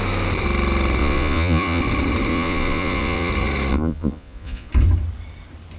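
Steady low rumble with a faint hiss, which cuts off abruptly about three and a half seconds in. A few light clicks and one dull thump follow as fishing gear is handled close by.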